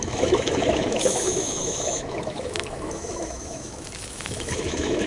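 A scuba diver breathing through a regulator underwater: a few breaths, each with a hiss carrying a high whistle, alternating with the bubbling of exhaled air.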